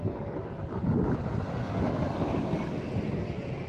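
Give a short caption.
Wind buffeting the microphone over the rumble of a Ninebot electric scooter's tyres rolling on a concrete walkway.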